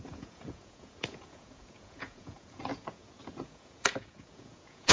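Scattered small clicks and a few sharp knocks of wood and tools being handled at a partly sawn log. The loudest is a double knock near the end.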